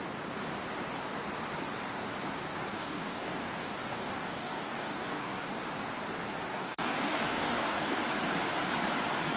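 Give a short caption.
Rushing mountain stream pouring over rocks and small cascades, a steady wash of water.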